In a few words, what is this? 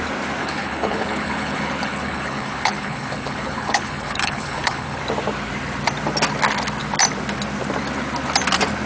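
truck engine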